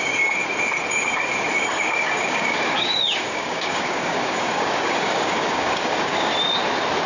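Steady rush of the Milk River's white water below a suspension bridge. A thin high tone holds over the first half, and a short rising-and-falling whistle comes about two and a half seconds in.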